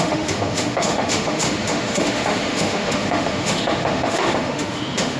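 Chef's knife chopping onion on a plastic cutting board: quick knocks of the blade on the board, about four to five a second, with one harder knock about three-quarters of the way through, over steady background noise.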